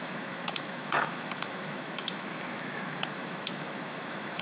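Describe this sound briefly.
Computer mouse clicking: about a dozen short, sharp clicks, several in quick pairs, over faint hiss.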